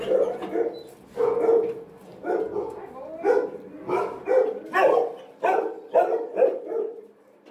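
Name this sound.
dog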